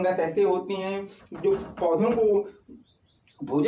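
A bird chirping: a quick run of short high chirps, about six a second, from about one and a half seconds in until about three seconds in, over a man's speaking voice.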